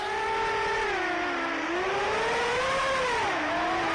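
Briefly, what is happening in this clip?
FPV racing quadcopter's brushless motors and propellers whining, the pitch rising and falling with the throttle as it flies.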